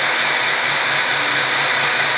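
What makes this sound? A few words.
milling machine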